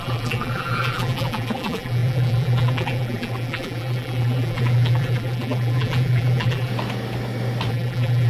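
Computer keyboard keys pressed one at a time while a password is typed, giving irregular sharp clicks. Under them runs a steady low hum that briefly drops out a few times.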